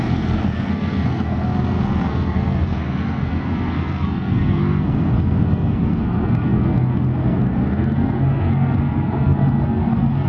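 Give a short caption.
Several street stock race car engines running together, a loud continuous drone whose pitch rises and falls slightly as the cars circle the track.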